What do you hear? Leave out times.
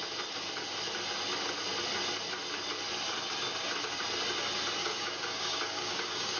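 Pillar drill running, its twist bit cutting a pilot hole into a clamped metal workpiece: a steady machine whir with a hiss of cutting.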